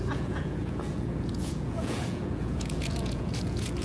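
Steady low hum of the store's background, with scattered faint crackles of plastic packaging as a soft, plastic-wrapped squeeze bottle of mayonnaise is handled and squeezed.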